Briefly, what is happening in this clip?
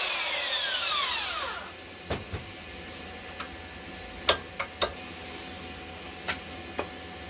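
Woodworking power tool running at speed with a high-pitched whine.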